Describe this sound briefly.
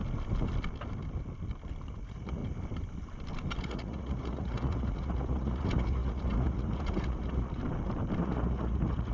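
Mountain bike descending a rough dirt trail: wind buffeting a bike-mounted camera's microphone, with a constant rattle and knocking of the bike and camera bouncing over bumps and rocks.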